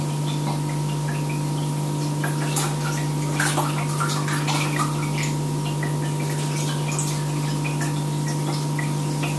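Strawberry moonshine infusion poured slowly from a large glass jar onto gauze over a sieve: faint trickling with scattered small drips and soft ticks, over a steady low hum.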